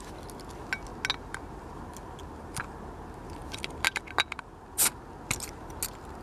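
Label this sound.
bottle opener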